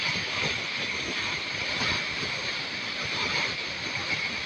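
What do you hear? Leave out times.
Flooded river in spate rushing over a crossing: a loud, steady roar of fast whitewater.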